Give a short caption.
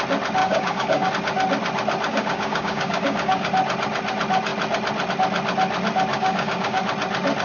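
Happy 15-needle commercial embroidery machine stitching at speed: a fast, steady clatter of needle strokes, unbroken throughout.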